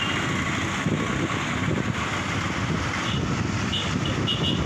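Steady road and engine noise heard from a moving vehicle in traffic, with several short high-pitched beeps in the last two seconds.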